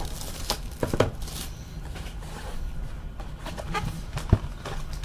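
Gloved hands handling trading-card boxes and foil packs on a table: scattered light clicks, taps and rustles.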